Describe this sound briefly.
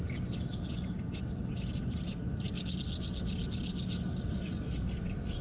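Small birds chirping and trilling again and again in short bursts, over a steady low background rumble.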